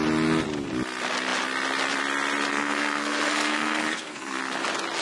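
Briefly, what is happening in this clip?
Motorcycle engines revving and running in short stretches that start and stop abruptly.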